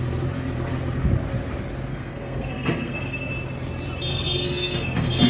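An engine running steadily with a low even hum. A thin high steady tone joins about halfway through, and more high tones come in near the end.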